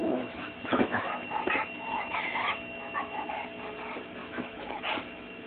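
Small dog whimpering and yipping in short, irregular bursts.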